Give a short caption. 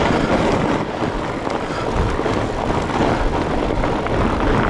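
Continuous rumble and rushing noise of a fat bike riding over a frozen, rutted trail, with wind on the microphone.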